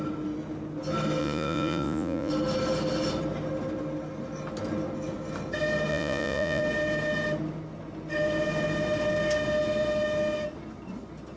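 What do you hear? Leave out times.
Manx Electric Railway tram running along its track: a steady rumble and hum of wheels on rail.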